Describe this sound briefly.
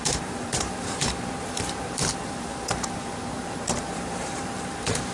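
Laptop keyboard keys pressed one at a time: about ten sharp clicks at uneven intervals.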